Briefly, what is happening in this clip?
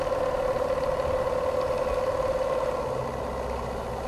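Martin Balis twin-cylinder model steam engine running steadily under steam at about 25 psi boiler pressure.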